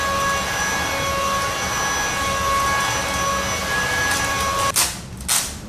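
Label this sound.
motor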